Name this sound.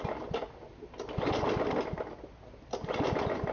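lawn mower engine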